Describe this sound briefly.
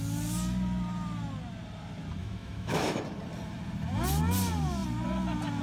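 Drift car engines revving again and again, each rev climbing and falling back in pitch, over a steady engine drone, with a few sharp cracks in between.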